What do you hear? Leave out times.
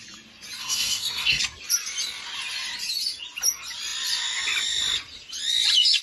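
Many aviary parrots and smaller birds chirping and chattering together, in dense bursts with quieter gaps between.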